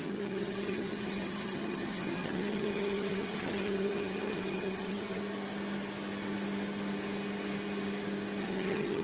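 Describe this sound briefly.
Fakir Deluxe Öko Line 9800S carpet washer's suction motor running with a steady hum as its upholstery nozzle is drawn over wet sofa fabric.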